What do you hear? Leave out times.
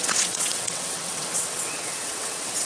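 Rural outdoor ambience: insects keep up a steady high-pitched drone.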